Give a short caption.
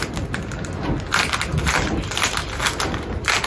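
Plastic 3x3 Rubik's cube being twisted by hand: faint, irregular quick clicks and scrapes as its layers turn.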